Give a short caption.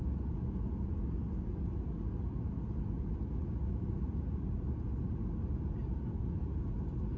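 Steady low cabin rumble inside a Boeing 737-8 MAX in flight: its CFM LEAP-1B engines and the airflow over the fuselage.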